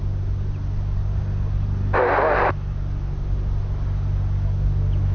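Socata TB-10 Tobago GT light aircraft's piston engine and propeller at taxi power, a steady low drone that grows louder as the plane nears. About one and a half seconds in comes a half-second burst of radio static.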